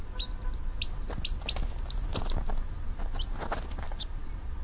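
A young chick peeping: short, high chirps in quick runs, thinning out after about three seconds.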